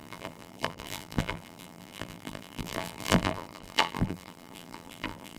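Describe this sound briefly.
Small machine screws being handled and driven into the back of a sheet-metal NVR case with a Phillips screwdriver: scattered light metallic clicks, taps and scrapes, with a few sharper knocks as the case is held and moved.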